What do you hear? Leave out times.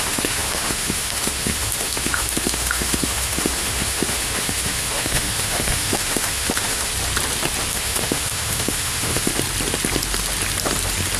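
Steady rain falling, with many separate close raindrops ticking among the even hiss.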